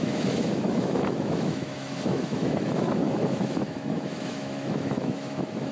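Motorboat engine running as the boat moves across the water, with wind buffeting the microphone.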